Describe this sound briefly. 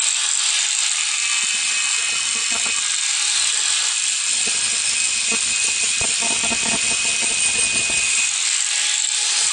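Electric angle grinder running at speed with an abrasive disc grinding a steel scissor blade, a steady high motor whine with grinding noise that swells and eases as the blade is pressed against the disc.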